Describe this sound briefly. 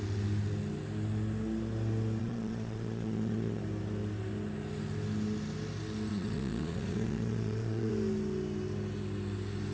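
Dixie Chopper zero-turn mower running as it mows.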